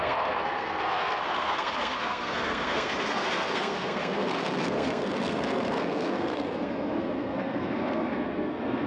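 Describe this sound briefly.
Jet noise from T-50 Golden Eagle jets, each powered by a single F404 turbofan, flying a display pass.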